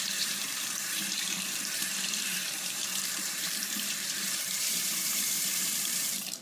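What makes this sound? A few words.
running water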